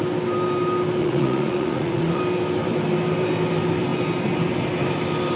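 A railroad track maintenance machine runs steadily as it creeps along the rails, giving an even engine hum with one strong steady tone. A fainter high whine comes and goes.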